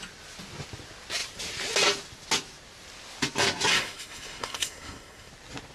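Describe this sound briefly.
Scattered knocks and clatter of gear being handled around a small steel wood stove as its kindling is lit.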